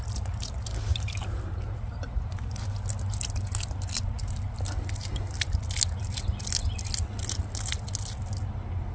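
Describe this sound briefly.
Muddy water dripping and trickling out of the neck of a freshly dug glass bottle onto the dirt.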